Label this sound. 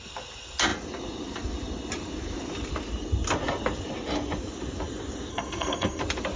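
gas stove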